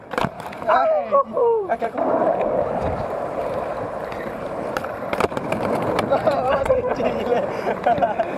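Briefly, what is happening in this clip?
Skateboard wheels rolling on concrete with a steady hum, broken again and again by sharp clacks of the board snapping and landing on tricks.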